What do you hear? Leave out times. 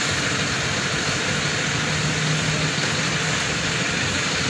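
Bus engine running as the bus moves slowly through the station.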